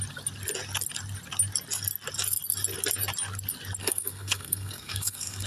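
Footsteps walking across dry beach sand: soft, even steps at about three a second, with faint clicks and rustles over them.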